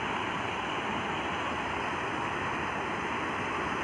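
Water spilling over a low weir, a steady rushing.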